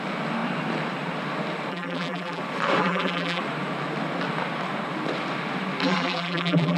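Inline hockey play: two sharp knocks with a short ringing tail, about three seconds apart, then a few lighter clacks, over a steady noisy background.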